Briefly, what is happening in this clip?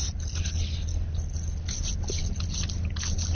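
Knife cutting through a thick broccoli stalk at an angle: a run of short, crisp crunching and scraping clicks, with a low steady hum underneath.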